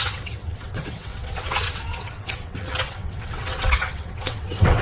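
Raw chicken skin being kneaded and squeezed by hand in vinegar, making irregular wet squishing and splashing sounds, with a couple of low knocks near the end.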